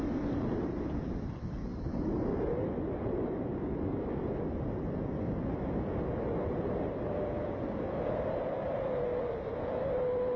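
Airflow buffeting the microphone during a paraglider flight, a steady loud rush. A faint whistling tone rises about one and a half seconds in, holds, and drops away sharply at the very end.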